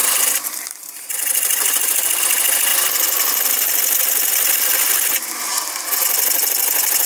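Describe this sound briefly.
Hand file rasping across a metal hammer head clamped in a vise, in quick continuous strokes that stop briefly a few times.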